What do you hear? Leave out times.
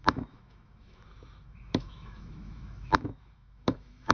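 A ball-peen hammer taps a new grease seal into its bore in a motorcycle's aluminium rear-wheel hub, driving it home over a freshly fitted bearing: seven sharp knocks at uneven intervals.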